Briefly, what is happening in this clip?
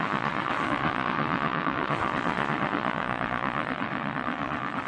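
An electric-hauled freight train passes close by: the sound swells as the two locomotives go past.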